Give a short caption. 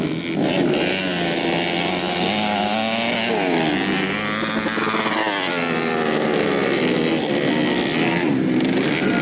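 Several modified 125 cc four-stroke underbone motorcycles racing, their engines revving up and dropping back over and over, several at once.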